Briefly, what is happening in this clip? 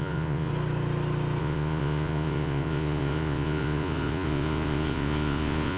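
Briggs & Stratton engine of an AGT Industrial L12 micro excavator running steadily at a constant pitch while the machine travels on its rubber tracks at full travel speed.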